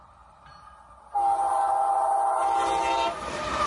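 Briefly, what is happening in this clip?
A CSX GE ES44AH locomotive's multi-chime air horn sounds the grade-crossing signal.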